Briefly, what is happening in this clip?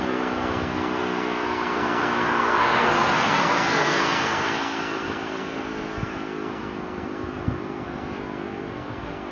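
E57 electric motor siren under its mushroom-shaped protective roof, winding down after being switched off: one steady tone slowly falling in pitch and fading.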